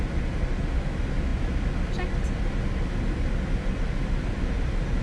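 Steady low rumble of a Boeing 787 flight deck in climb: airflow and engine noise at an even level.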